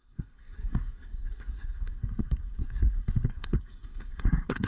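A caver squeezing through a narrow rock passage: clothing rustling and gear scraping and knocking against the cave wall, with the camera brushing the rock. Irregular knocks and scrapes over a dull handling rumble on the microphone, busiest in the second half.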